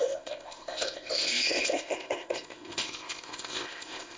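Rustling and crinkling of Christmas stocking gifts being handled. A brief high, wavering squeal comes about a second in, with a few short low sounds.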